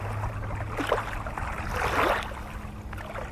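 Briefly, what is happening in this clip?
Shallow stream running over rocks.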